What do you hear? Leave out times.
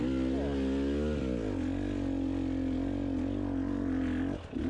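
KTM 300 XC-W two-stroke single-cylinder dirt bike engine being ridden, its revs rising and falling again and again.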